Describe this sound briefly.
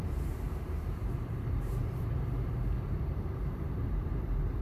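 Low, steady rumble of a car's engine and road noise heard from inside its cabin while driving in traffic.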